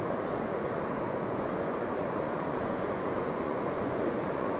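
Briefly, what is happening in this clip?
Steady rushing noise of wind and ocean surf on the shore, even throughout with no single event standing out.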